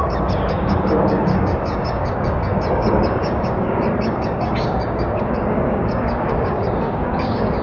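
Great spotted woodpecker nestlings begging from inside the nest hole: a rapid, unbroken run of short high-pitched calls, about six a second, over a steady rushing background noise.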